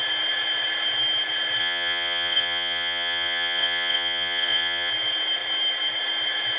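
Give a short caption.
Dapol Class 66 N gauge model locomotive running at a steady speed, a constant whine of several steady tones.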